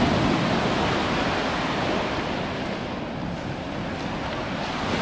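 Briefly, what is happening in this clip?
Small sea waves breaking and washing up a shingle shore.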